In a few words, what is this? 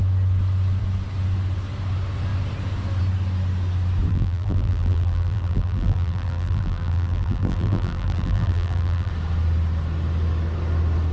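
fountain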